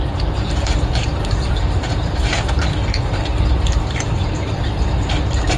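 Cat eating dry kibble: faint, irregular small crunches as it chews, over a low steady rumble.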